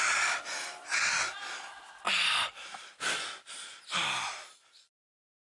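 A person breathing hard and gasping, about six heavy breaths roughly one a second, a few of them trailing off in a falling sigh. The breathing stops a little after four and a half seconds in.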